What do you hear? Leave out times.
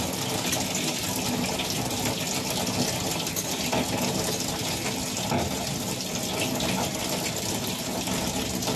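Water running steadily from a tap onto a metal pan and sink while a steel tumbler is scrubbed under it, with a couple of sharp clinks.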